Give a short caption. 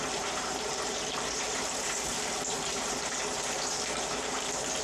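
Chicken thighs sizzling in hot oil in an electric skillet: a steady hiss with fine crackling.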